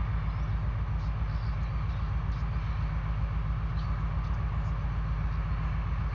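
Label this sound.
ship engine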